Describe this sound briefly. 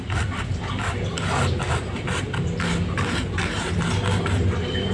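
A wooden stick scratching and rubbing across a sand-art card in many short, quick strokes.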